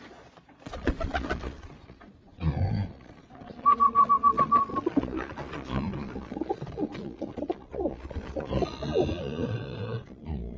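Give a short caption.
A flock of Botoșani tumbler pigeons cooing.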